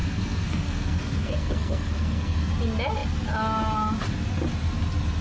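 One sharp click as the aircraft lavatory door lock latch is slid, over the steady low hum of the airliner cabin.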